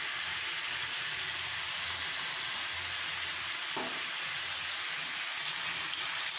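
Mutton and onions sizzling steadily in hot oil in a wok, with ground-spice paste just added on top. A low hum runs underneath.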